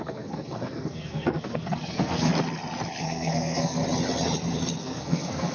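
Pack of racing trucks' diesel engines running as they roll past below in close formation, a steady low drone.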